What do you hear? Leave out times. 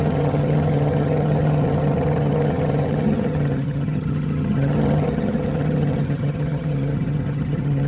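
Suzuki Bandit GSF1200S inline-four running through a DanMoto GP-style exhaust.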